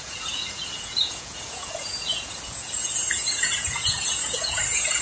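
Outdoor ambience in light rain: a steady hiss of rain with faint, scattered bird chirps and a few soft low thumps.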